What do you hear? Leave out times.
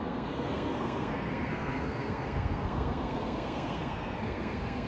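Steady outdoor background noise: a low rumble with a hiss above it, even throughout.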